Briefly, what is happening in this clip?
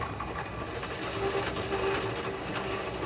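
Thunderbird limited express electric train running, heard from inside a passenger car: a steady rumble and rush with frequent short clatters from the wheels over the rail joints, sped up to five and a half times normal speed.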